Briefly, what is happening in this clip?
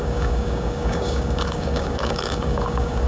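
Close-up chewing of bread.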